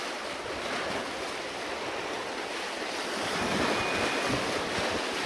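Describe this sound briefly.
Sea waves washing and breaking over the rocks of a stone jetty, rising and falling, with wind buffeting the microphone.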